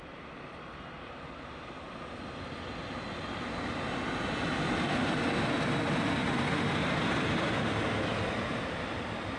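Electric locomotive running light, passing by: the rumble of its wheels on the rails swells to its loudest about six seconds in, then fades as it moves away.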